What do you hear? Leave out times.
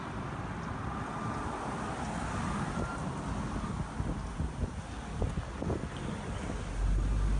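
Motor traffic passing on a town street, heard from a moving bicycle, with wind rumbling on the microphone.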